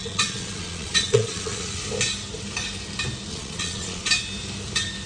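Oil sizzling steadily in a stainless steel pot while a utensil stirs, with repeated sharp clicks and scrapes of the utensil against the pot at irregular intervals.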